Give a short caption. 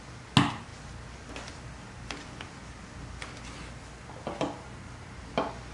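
Light clicks and knocks of small brass fittings being set into the brass-edged wooden stock of a carpenter's square and of the stock shifting on the bench.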